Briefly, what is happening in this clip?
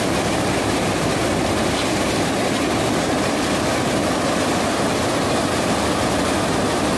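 A swollen, muddy river in flood, rushing steadily past with churning rapids.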